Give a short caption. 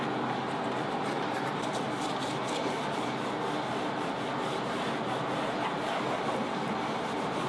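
Microfiber towel rubbing over the painted metal underside of a car bonnet, a steady rubbing as a spray ceramic sealant is worked into the paint.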